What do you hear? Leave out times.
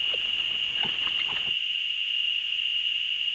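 A steady, high-pitched insect drone from the forest.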